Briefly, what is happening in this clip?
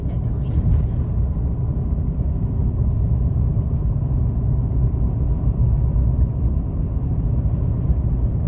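Steady low road and engine rumble heard inside a pickup truck's cab while it drives along a highway.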